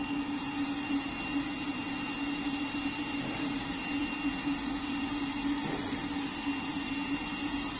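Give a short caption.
Spray dryer running steadily: a constant hum with several thin, high whining tones held above it.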